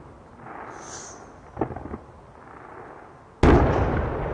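A 600 mm (24-inch) fireworks shell detonating inside its mortar, a mortar burst, heard as one sudden, very loud boom about three and a half seconds in, with a rumbling echo trailing off after it. A few lighter pops come before it.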